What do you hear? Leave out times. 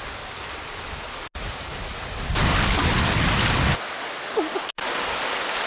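Steady rushing outdoor noise, broken by several abrupt cuts.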